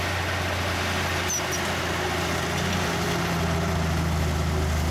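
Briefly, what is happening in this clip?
Diesel engine of heavy earthmoving machinery running steadily as a low drone that rises and falls slightly with the load.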